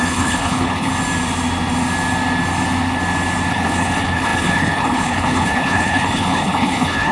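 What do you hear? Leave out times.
Diesel engine of a Hyundai 210W-9S wheel excavator running steadily while it is manoeuvred at the foot of the trailer ramps.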